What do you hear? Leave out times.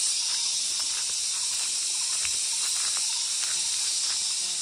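A steady, high insect drone in the forest, with footsteps crunching on dry leaf litter along a dirt trail.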